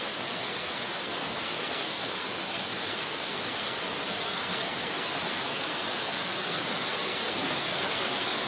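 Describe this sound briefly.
A waterfall's steady rush of falling water, growing slowly louder.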